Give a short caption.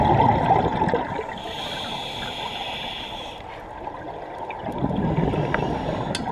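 Scuba diver breathing through a regulator underwater.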